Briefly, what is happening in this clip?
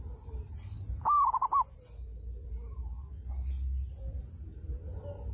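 Zebra dove (perkutut) singing.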